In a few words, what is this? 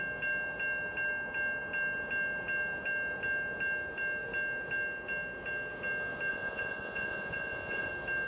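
crossing bell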